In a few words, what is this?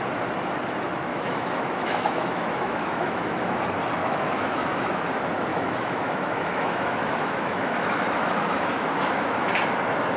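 city traffic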